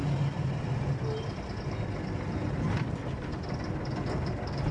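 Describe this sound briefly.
AEC 9.6-litre six-cylinder diesel engine of an RT double-decker bus running as the bus drives along, heard from the cab.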